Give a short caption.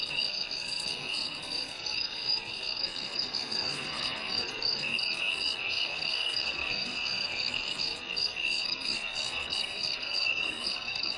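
Crickets chirping in a steady summer night chorus.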